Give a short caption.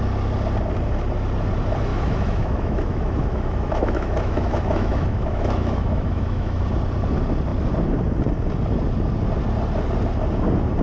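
A vehicle driving along a dirt track: steady engine and road noise, with wind on the microphone.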